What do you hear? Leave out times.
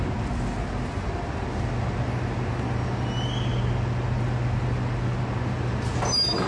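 SMRT Kawasaki-Sifang C751B metro train pulling into an underground station and standing at the platform, with a steady low hum.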